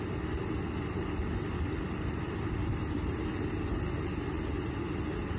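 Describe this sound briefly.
Electric fan heater running close by, a steady low rumble of blowing air with no change in speed, with a few light knocks from handling.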